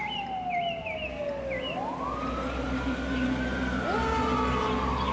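Fire engine sirens on the move. A wail falls, climbs and slowly falls again while a second wail rises to join it, with a quick repeating yelp near the start, over a low rumble of engines and traffic. The sound cuts off suddenly just before the end.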